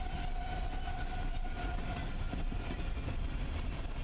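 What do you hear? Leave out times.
Steel coal hopper cars of a freight train rolling past, with steady wheel-and-rail noise and clickety-clack over the rail joints.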